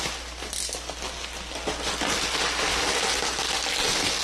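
Bubble wrap crinkling and crackling as hands pull it open, with one sharp click near the end.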